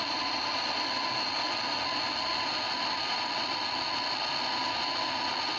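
Handheld gas torch burning on a low flame: a steady hiss with a thin high whistle, heating an aluminium refrigerator tube for aluminium soldering.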